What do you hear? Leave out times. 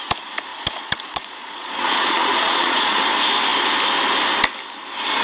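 Computer keyboard keys being typed.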